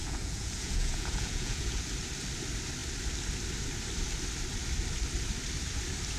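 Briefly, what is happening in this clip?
Steady rushing of a small rocky woodland brook.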